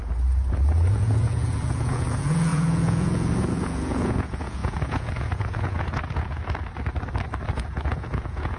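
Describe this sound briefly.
Pontiac 350 V8 running through twin 3-inch stainless exhausts with a crossover while the car is driven, with wind noise on the microphone.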